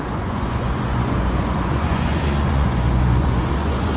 Dans le quartier de Châtelaine sur le pont où passe les trains pour l'aéroport. On On entend les écoliers, le train, les voitures et le chantier à côté.
In the Châtelaine district on the bridge where the trains to the airport pass. We can hear the schoolchildren, the train, the cars and the construction site nearby.
Rec H2n - processed
Schweiz/Suisse/Svizzera/Svizra